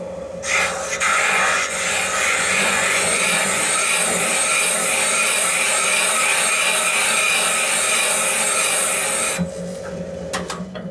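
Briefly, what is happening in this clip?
Valve seat cutting machine running a multiple-angle seat cutter in a Harley shovelhead cylinder head.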